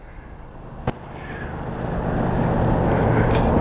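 A car driving closer along the street, its engine hum and road noise growing steadily louder. A single sharp click about a second in.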